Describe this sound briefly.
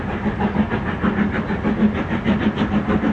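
LMS 4F 0-6-0 steam locomotive No. 43924 working a passenger train hard, its exhaust beats chuffing in a rapid, even rhythm. The chuffing grows steadily louder as the engine approaches.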